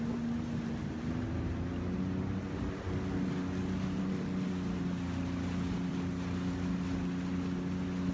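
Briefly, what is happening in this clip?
Jet ski engine running steadily at cruising speed over rushing water, with some wind on the microphone.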